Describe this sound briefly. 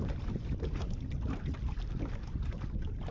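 Wind rumbling on the microphone, with small waves lapping and slapping against a boat's hull.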